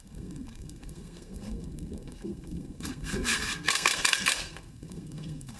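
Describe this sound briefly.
Sheet-metal siding panel wobbling and rumbling as it is held and pressed against the wall.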